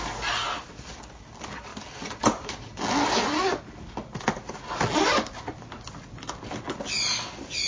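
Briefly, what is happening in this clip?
Hands handling a hard-shell laptop backpack: fabric and nylon rustling and scuffing with occasional knocks on the moulded shell.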